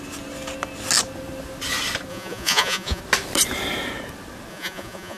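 Handling noises from a moldavite and a flashlight being moved into place: soft rubbing, then a quick cluster of sharp clicks and taps about two and a half seconds in.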